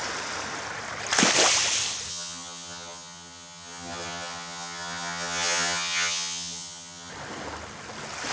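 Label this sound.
ocean waves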